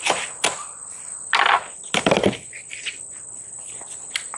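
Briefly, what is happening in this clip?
A cardboard box being cut open with scissors and its flaps pulled apart.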